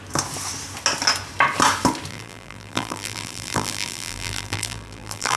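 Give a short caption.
Hand-kneading a stiff pearl-millet (bajra) flour dough in a stainless steel bowl: irregular knocks and metallic clinks as the dough and hand strike the steel bowl.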